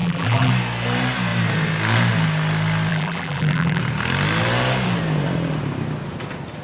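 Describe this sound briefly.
ATV engine revving up and down while the machine pushes snow with its front plow blade.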